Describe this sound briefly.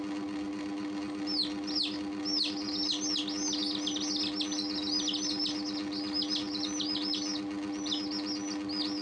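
Domestic chicks peeping.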